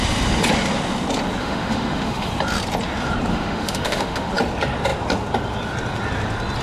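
Mountain bike riding a dirt trail: a steady rumble of tyres and movement, with scattered sharp clicks and rattles from the bike over rough ground.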